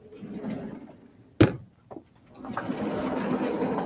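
Chalk writing on a blackboard. A short scratchy stroke comes first, then a sharp tap of the chalk about one and a half seconds in, then a longer run of scratchy strokes near the end.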